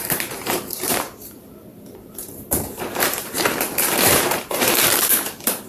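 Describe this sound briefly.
Plastic snack bag crinkling as it is handled.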